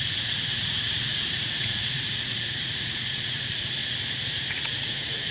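Steady insect chorus, a continuous high-pitched drone with no pauses.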